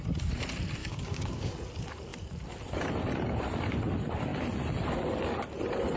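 Wind buffeting the microphone and knobby tyres rolling over a dirt trail as a Canyon Spectral:ON electric mountain bike is ridden, with scattered knocks and rattles from the bike over bumps. The rushing noise steps up louder about three seconds in.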